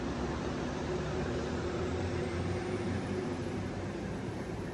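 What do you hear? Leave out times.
Transport for Wales diesel multiple unit pulling away from the platform and picking up speed, its underfloor engines running under power.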